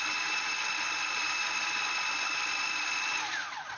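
Electric food chopper's motor running steadily with a high whine as it coarsely grinds rice and lentils, then winding down with a falling whine as it is switched off about three and a half seconds in.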